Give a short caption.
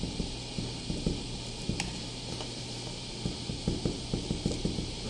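Pen writing on paper: many quick, irregular short strokes and taps of the tip against the sheet, over a steady low hum.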